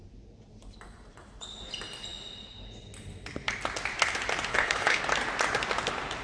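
A short table tennis rally: a few sharp ball strikes and bounces with a ringing ping. About three and a half seconds in, the spectators clap at the point won, and the applause is the loudest part before it fades near the end.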